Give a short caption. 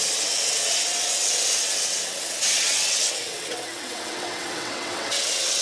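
Bosch sliding mitre saw crosscutting maple and walnut boards.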